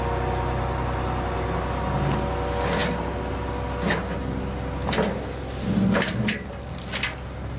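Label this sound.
dump truck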